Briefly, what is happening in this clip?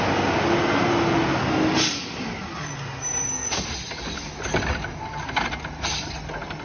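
Front-loader garbage truck with a Curotto-Can arm at work.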